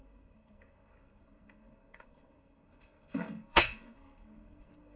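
Light handling clicks from an opened electric door lock being oiled, then one sharp, loud click a little under four seconds in.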